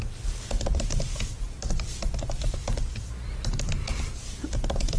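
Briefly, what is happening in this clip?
Computer keyboard typing: irregular runs of quick key clicks as lines of code are typed.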